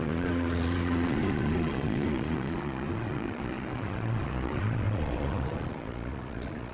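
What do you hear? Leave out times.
Street traffic: cars and motor scooters passing one after another, each swelling up and fading away over an engine rumble.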